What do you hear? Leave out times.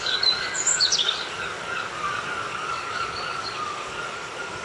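Small songbirds calling and singing over a steady background hiss: short high notes and whistled phrases throughout.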